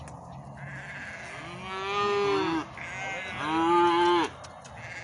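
Six-month-old calf bawling twice, each call about a second long.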